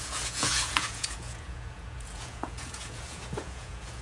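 Rustling and a few light clicks and taps as a diamond painting canvas is handled, over a faint steady room hum.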